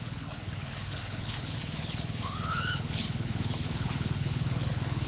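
A small engine running with a rapid low pulse, growing steadily louder. One short rising call about halfway through.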